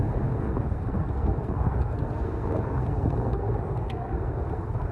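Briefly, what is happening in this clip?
Steady rumble of a vehicle on the move, with a few faint clicks.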